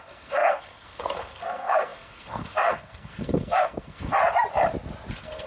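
A dog barking repeatedly: about seven short, sharp barks, roughly one a second, with rough scuffling between them.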